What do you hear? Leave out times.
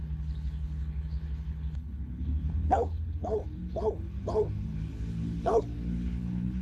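A dog barking.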